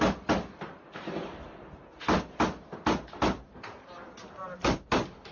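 Gunshots at close range: about ten sharp cracks, mostly in quick pairs a third of a second apart, with pauses of up to two seconds between them.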